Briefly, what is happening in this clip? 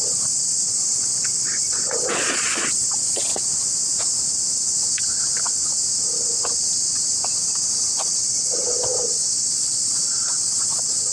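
A steady, high-pitched insect chorus drones without a break, with soft footsteps crunching through dry leaf litter now and then and a few small twig snaps.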